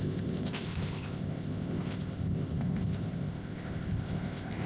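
A motor running steadily, a low even hum with no break.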